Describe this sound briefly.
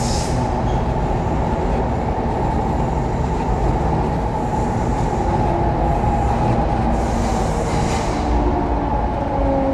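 Heard from inside the car, an MTR East Rail Line R-train electric multiple unit runs through the tunnel with a steady rumble of wheels and running gear.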